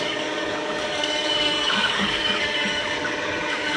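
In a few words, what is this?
winch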